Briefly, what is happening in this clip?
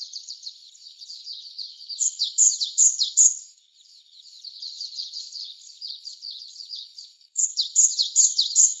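Japanese tit (박새) singing.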